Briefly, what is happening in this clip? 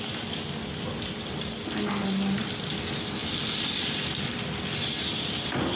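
Salmon steak frying in oil in a cast-iron skillet.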